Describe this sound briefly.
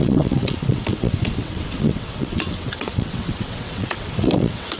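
Hand blade chopping at wood on the ground: about a dozen sharp, irregular strikes, with duller scraping thuds between them.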